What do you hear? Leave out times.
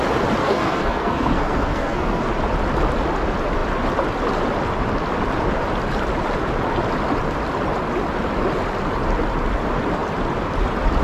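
Steady rush of flowing stream water.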